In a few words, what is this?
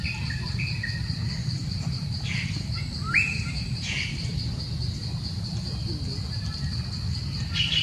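bird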